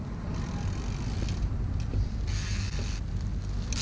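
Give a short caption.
Trials bike being hopped up a stepped stone wall: creaking and scattered sharp clicks from the bike.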